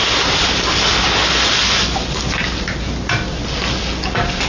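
Paper napkin rubbed between the hands, a soft rustling for about two seconds, then a few light clicks and taps as things on a plate are handled.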